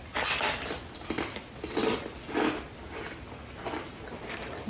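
Chips being chewed with the mouth close to the microphone: a run of irregular crunches.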